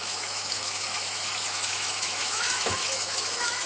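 Chicken and gravy simmering in a pan, a steady soft hiss, with a low steady hum underneath.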